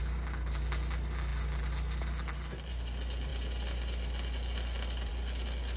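Electric arc welding on steel posts and beams: the steady crackling hiss of the welding arc over a low, even machine hum, louder near the end.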